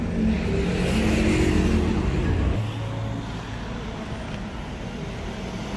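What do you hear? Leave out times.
Street traffic noise: cars running and passing along a city road. A louder vehicle engine.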